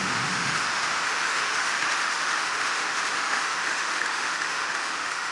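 A large audience applauding, a dense steady clapping that eases off slightly near the end.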